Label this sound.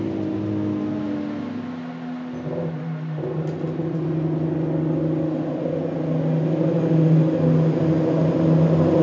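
race car engine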